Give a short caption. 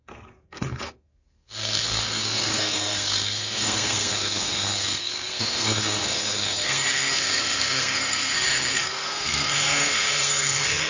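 A few light clicks of handling as a flap disc is fitted to an angle grinder.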